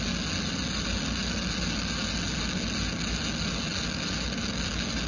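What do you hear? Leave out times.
Steady road and wind noise inside a Dodge Scat Pack 392 police car running at about 150–160 mph, with its 6.4-litre Hemi V8 under it.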